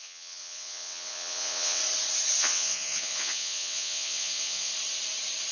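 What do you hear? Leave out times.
Hypertherm Powermax 45 plasma cutter finishing a cut through 1-inch steel plate.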